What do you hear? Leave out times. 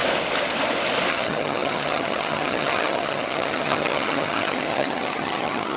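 Yellowstone's Mud Volcano, a hot, steaming mud pool, churning with a steady rushing, sloshing noise and a few faint pops.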